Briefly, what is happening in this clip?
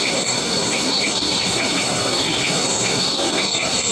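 Wind blowing steadily.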